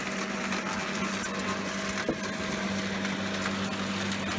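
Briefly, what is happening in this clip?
Garden wood chipper running steadily with a constant hum, grinding a load of acorns into small chips, with a dense patter of small clicks as the nuts are chopped.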